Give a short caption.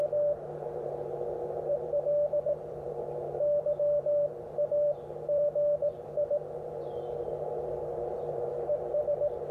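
Morse code (CW) on the 17-metre amateur band, received on a Xiegu X6100 HF transceiver: a keyed tone sending bursts of dots and dashes, with short pauses between groups, over steady filtered band hiss and a steady lower tone.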